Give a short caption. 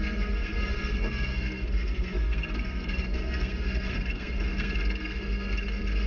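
Raspy GM Quad 4 inline-four race engine heard from inside the cockpit, revving hard and easing off as the car laps a dirt oval.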